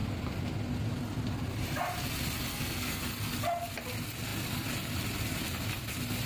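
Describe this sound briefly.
Hot oil with whole spices sizzling in an aluminium kadhai.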